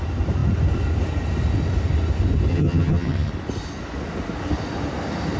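Amtrak Superliner passenger cars rolling slowly past on the rails, a steady low rumble of wheels and running gear, with a few loud clunks about two and a half seconds in.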